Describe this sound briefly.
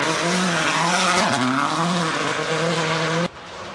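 World Rally Cars' turbocharged four-cylinder engines revving hard on a gravel stage, pitch climbing and dropping again and again through gear changes, with gravel and tyre noise as each car slides past. Several cars go by one after another, the sound jumping abruptly between them.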